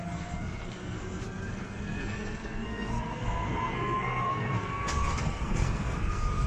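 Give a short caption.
Irisbus Cristalis ETB 18 trolleybus heard from inside.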